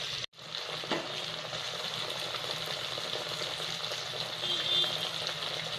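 Semolina-and-potato vadas deep-frying in hot oil in a kadhai: a steady bubbling sizzle. It drops out for an instant about half a second in, then carries on.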